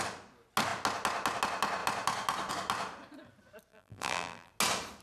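Sharp smacks: one, then a fast run of a dozen or so at about six a second, then two more near the end.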